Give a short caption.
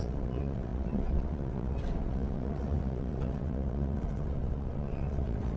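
Class 642 Desiro diesel multiple unit running, heard from the driver's cab: a steady low rumble of engine and wheels on the rails, with scattered clicks as the wheels pass over rail joints and points.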